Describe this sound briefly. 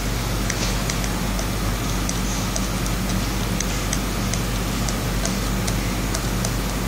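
Baby budgie pecking at seed in a steel bowl.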